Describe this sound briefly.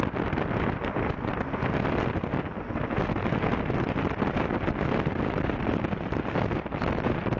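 Riding Honda Africa Twin CRF1000L at road speed, with heavy wind rush buffeting the microphone over its parallel-twin engine and the surrounding traffic.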